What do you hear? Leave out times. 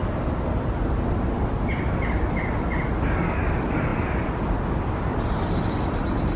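Birds calling in the trees.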